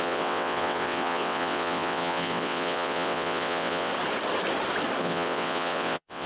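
River rapids rushing steadily, shallow water pouring and churning over rocks. The sound cuts out for an instant about two-thirds of the way through.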